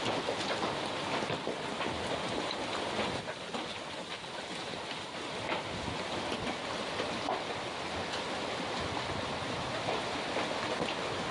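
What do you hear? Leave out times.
Hail storm.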